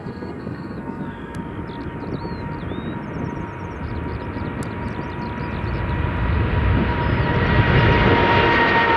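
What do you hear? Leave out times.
Boeing 777-300ER's GE90 turbofans at takeoff thrust as the jet rolls, lifts off and climbs away.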